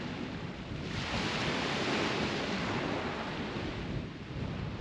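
Sea waves breaking and washing up the shore: one wave surges about a second in and dies away near the end.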